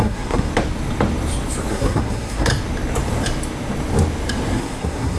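A boat steering helm being cranked round by its wheel, with the push-pull steering cable's rod running out. It makes irregular mechanical clicks and rattles, several a second, over a low rumble.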